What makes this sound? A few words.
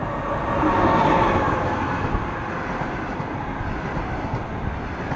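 passenger train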